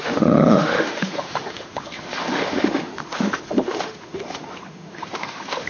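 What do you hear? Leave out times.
Water splashing and sloshing in a shallow trout stream in irregular bursts.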